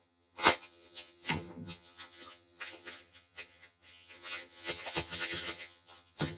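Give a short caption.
Small plastic packets of slime being handled and opened: the plastic crinkles and crackles in bursts, with light knocks against the plate as the slime is squeezed out.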